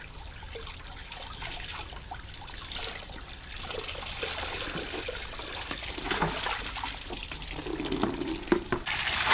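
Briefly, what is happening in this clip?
Water pouring and trickling.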